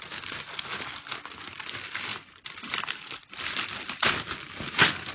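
A plastic courier mailer bag crinkling and tearing as it is pulled open by hand, in irregular rustling bursts, with the loudest rips about four and five seconds in.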